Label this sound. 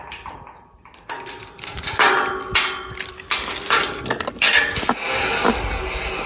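gate chain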